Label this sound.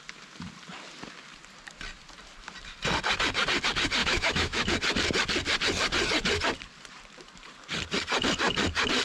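hand saw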